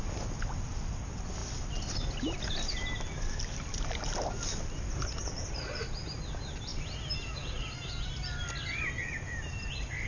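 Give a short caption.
Small birds chirping on and off over a steady low rumble.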